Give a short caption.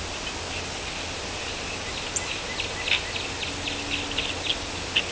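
Pileated woodpecker pecking at a suet feeder.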